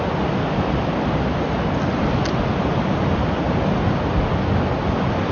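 Steady rush of flowing river water, an even hiss with no rhythm, with one faint click about two seconds in.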